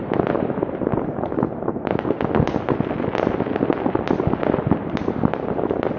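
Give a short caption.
Many fireworks going off at once across a town: a dense, unbroken wash of bangs and crackles.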